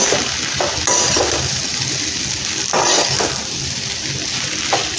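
Metal spatula stirring and scraping strips of roti and vegetables around a metal kadai over a steady sizzle. There are a few sharp scrapes or knocks of the spatula against the pan, about a second in, around three seconds and near five seconds.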